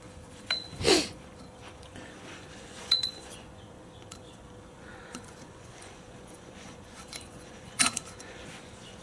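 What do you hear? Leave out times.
Screwdriver and wire retaining clip clinking against a Suzuki DR650 fork leg as the dust seal clip is prised out of its groove: a few sharp metallic clicks.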